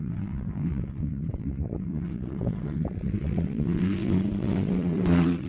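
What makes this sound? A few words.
truck engine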